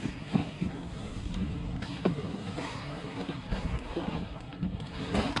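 Wind buffeting the microphone, with small waves lapping against a kayak's hull and a few light clicks.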